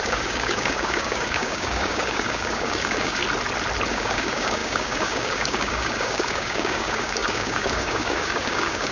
Neptunbrunnen, Hauptpl., Linz, Österreich - fountain
Linz, Hauptplatz, main square, fountain
(Sony PCM D50)
Oberösterreich, Österreich